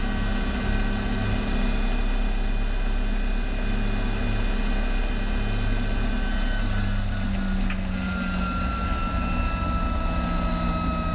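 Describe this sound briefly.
Small helicopter's engine and main rotor running, heard from inside the open cockpit: a loud, steady drone with a high whine.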